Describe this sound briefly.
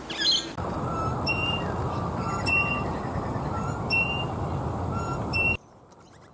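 Eastern rosella giving repeated short, high calls over a loud steady rush of noise.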